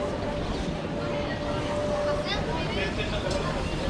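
Indistinct chatter of passers-by in a busy pedestrian plaza over a steady background hum, with no clear words.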